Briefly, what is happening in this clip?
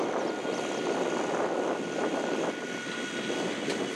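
Case IH Magnum 180 tractor's diesel engine running steadily as it pulls a reel-type rock picker over the field.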